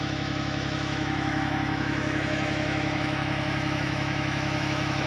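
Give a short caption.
Mitsubishi mini tractor's engine running steadily under load, driving a generator.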